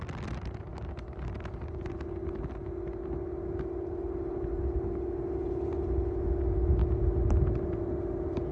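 Ford Mustang GT's 5.0 V8, breathing through long-tube headers and a Corsa Xtreme cat-back exhaust, running at a steady cruising engine speed. It makes an even exhaust drone that slowly grows louder, with a few sharp crackles near the start.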